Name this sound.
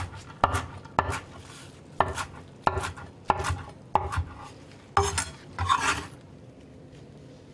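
whisk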